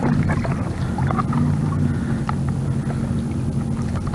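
Soft knocks and rustles of a flounder being handled and laid on a plastic kayak's measuring board, with a couple of sharp clicks near the end, over a steady low hum.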